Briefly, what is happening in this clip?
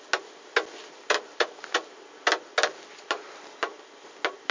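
A pen tapping on the glass of a large touchscreen display.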